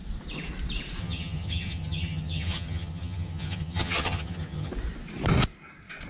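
Rustling and scraping of hands and body against a coconut palm's trunk and dry fronds during the climb to the crown, with birds chirping in short falling notes. A brief loud knock comes about five seconds in.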